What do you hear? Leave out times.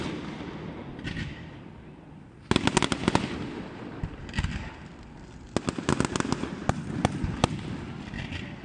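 Aerial fireworks bursting.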